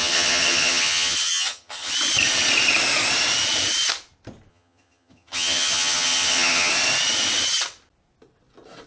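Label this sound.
drill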